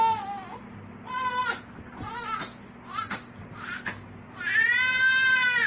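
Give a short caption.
Infant crying in repeated bouts.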